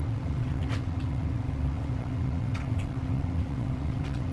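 A steady low machine hum, with a few faint clicks as the rifle is handled and lifted.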